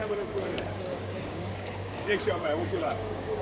Billingsgate fish market Canary Wharf, London Borough of Tower Hamlets, London, UK - Billingsgate fish market recording
Walking around the market with a Zoom stereo mic, includes sounds of traders, porters, customers and crabs on polystyrene boxes.